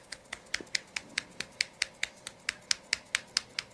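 A rapid run of sharp clicks, about five a second, from a hand-held massage tool tapping at the back of the head and neck during a head massage.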